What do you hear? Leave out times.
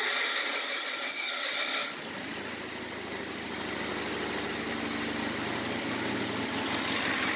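Small riding tractor's engine cold-started. A few light clicks.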